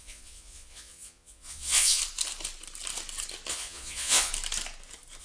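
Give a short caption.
Foil wrapper of a Panini Rookies & Stars trading-card pack being torn open and crinkled by hand, in repeated bursts of crackling.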